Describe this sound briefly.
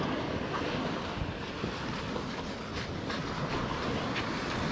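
Small surf waves washing over the shore and around an inflatable paddleboard as it is pushed out through the shallows, with wind on the microphone.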